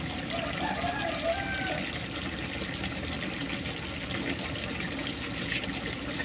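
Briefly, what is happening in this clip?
Pork adobo simmering in soy sauce and vinegar in a frying pan, a steady bubbling.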